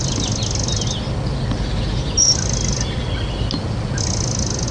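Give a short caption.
Small woodland birds calling.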